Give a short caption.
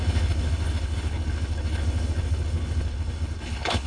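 A car tyre crushes a watermelon packed with M&M's candies.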